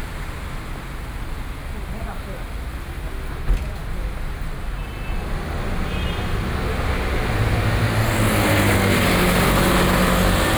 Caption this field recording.
Environmental sounds, Walking on the road, Motorcycle sound, Traffic Sound, Binaural recordings, Zoom H4n+ Soundman OKM II